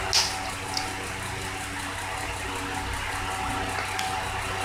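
Food prep at a table: a plastic sauce cup and spoon handled over a stainless steel tray. One sharp click comes a little under half a second in, and two faint ticks follow later, over a steady hiss of room noise.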